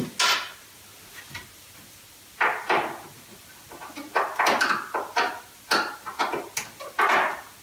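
A solid pine wardrobe door being lifted and fitted onto its hinges: a series of irregular wooden knocks, scrapes and short creaks as it is worked into place at the top hinge.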